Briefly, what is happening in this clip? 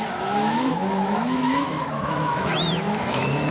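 Two drift cars sliding in tandem, engines revving hard with their pitch climbing and dropping again and again, over the steady screech of tyres sliding.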